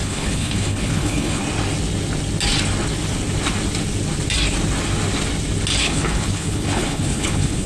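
Sweet dough balls deep-frying in hot oil with a steady sizzle. A wire skimmer stirs them, clicking against the pan about four times.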